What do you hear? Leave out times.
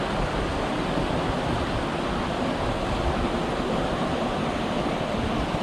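River water rushing steadily, an even noise with no separate events.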